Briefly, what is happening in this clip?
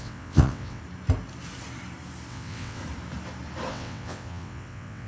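Handling noise from unpacking a 3D printer.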